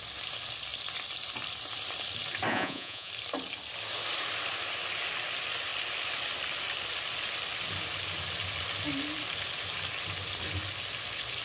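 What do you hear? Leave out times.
Turmeric-and-salt-coated prawns frying in hot mustard oil in a wok: a steady, dense sizzle.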